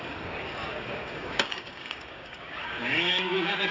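A starting gun fires once, a single sharp crack about one and a half seconds in, starting a 300-meter hurdles race, over a steady murmur of crowd noise.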